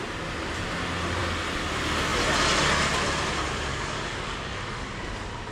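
A motor vehicle driving past on the street, with a low engine hum, growing loudest about two and a half seconds in and then fading.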